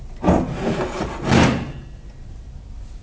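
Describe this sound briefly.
Metal parts of a hand-built tool-grinder slide being handled and adjusted while a shim is set in: a click, a scraping rub.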